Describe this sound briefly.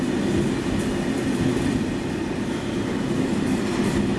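Locomotive-hauled passenger train rolling past in an underground station.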